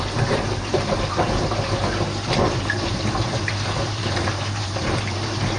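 Lemon being squeezed by hand, its juice running into a small plastic cup, with scattered small clicks and knocks and one sharper tick near the middle, over a steady low hum.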